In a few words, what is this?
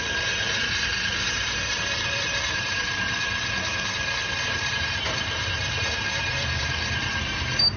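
door motor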